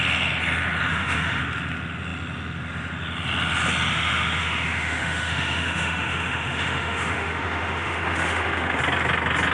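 Kubota MU4501 tractor's four-cylinder diesel engine running steadily with a low hum, growing a little louder about three and a half seconds in.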